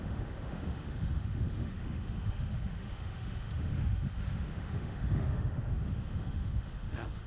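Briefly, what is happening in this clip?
Wind buffeting a GoPro's microphone on a moving bicycle, a steady low rumble with road noise.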